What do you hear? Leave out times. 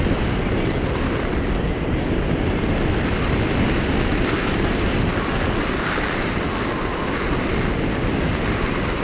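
Wind buffeting the camera microphone in flight under a tandem paraglider, a steady loud rumble from the airflow.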